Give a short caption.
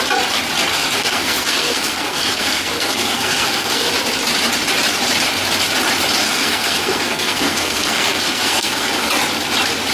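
Soft eating sounds: bread being torn apart by hand and chewed, heard as scattered small clicks and crackles over a steady hiss.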